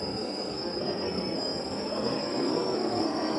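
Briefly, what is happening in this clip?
Mine winding-engine cable drum turning.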